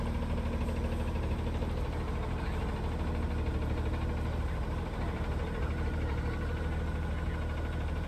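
Diesel semi-truck engine idling steadily with a deep, even hum.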